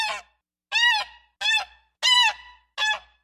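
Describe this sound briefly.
Domestic geese honking.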